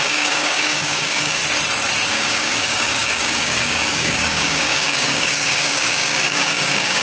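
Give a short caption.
Handheld angle grinder running steadily, its abrasive disc grinding the steel blade of an old knife being restored.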